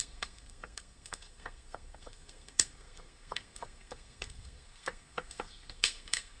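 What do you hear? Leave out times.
Meat and vegetables frying in a saj pan, with a metal utensil stirring and clinking against the pan.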